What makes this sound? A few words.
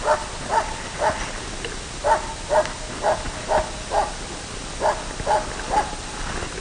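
dog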